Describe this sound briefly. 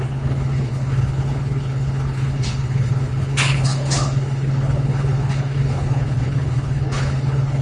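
An engine running steadily at idle, a low even drone.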